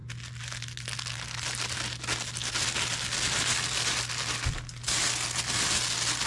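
Tissue paper crinkling and rustling as a wrapped package is unfolded by hand, with a brief lull about four and a half seconds in.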